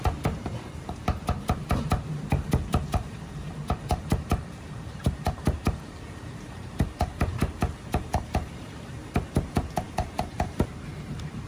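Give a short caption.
Chinese cleaver rapidly chopping sliced ginger into fine julienne on a plastic cutting board.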